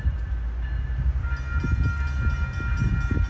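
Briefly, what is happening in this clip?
Approaching commuter train.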